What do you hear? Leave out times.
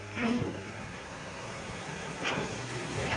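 A heavy diesel vehicle idling steadily, with three sharp knocks.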